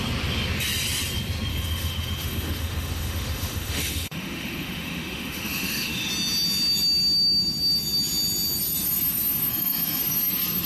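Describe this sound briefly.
Amtrak passenger train cars rolling past on the rails with a steady rumble and thin high wheel squeals now and then.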